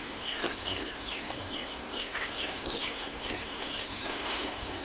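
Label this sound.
bird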